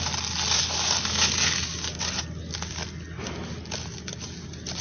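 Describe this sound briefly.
Dry sand-cement mix crushed and crumbled by hand, gritty crunching and crackling in uneven swells, with grains trickling through the fingers onto a crinkling paper sheet.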